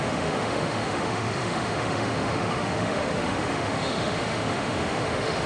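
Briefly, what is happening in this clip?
Bhagwati automatic line polishing machine running, its polishing heads working a granite slab with a loud, steady mechanical noise.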